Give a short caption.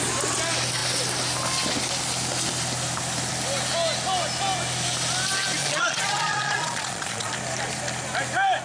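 Spectators shouting and cheering in short rising-and-falling yells over a steady low engine hum and the hiss of a fire hose spraying water.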